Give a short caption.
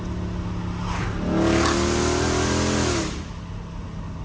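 Catless Dodge Charger Scat Pack's 6.4-litre HEMI V8 exhaust heard from the cabin while driving.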